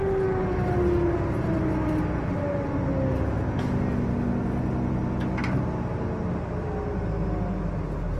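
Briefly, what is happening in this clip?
Cummins ISL diesel engine of a New Flyer D40i city bus heard from inside the cabin, running under load with a deep steady drone.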